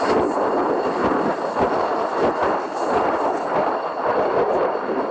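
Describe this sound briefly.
MiG-35 fighter jet flying past, its twin turbofan engines making a loud, steady jet noise with thin high whining tones over it.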